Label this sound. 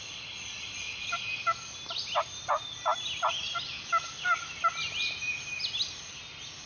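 turkey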